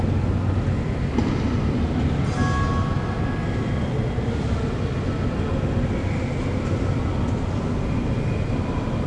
Cl., Medellín, Antioquia, Colombia - Iglesia Santo Cura de Ars
Iglesia con poca gente
Sonido tónico: Carros y motos pasando, Personas hablando.
Señal sonora: Bocina de motos, Sirena de un carro policial, Puerta de un cajón, Pasos.
Se grabó con el micrófono de un celular.